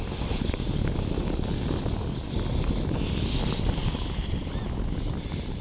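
Steady low rumble of wind buffeting the microphone, mixed with skis sliding over packed snow, as the skier holding it moves down the slope.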